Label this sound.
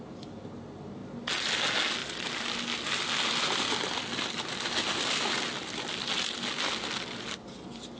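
spatula and bowl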